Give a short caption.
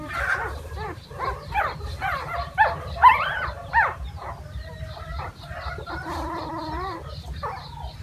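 Young puppies whimpering and crying in many short, high, wavering squeals.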